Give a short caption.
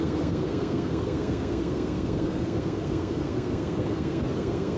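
Surf breaking on a sandy beach, a steady rushing wash of waves, with wind blowing over the microphone.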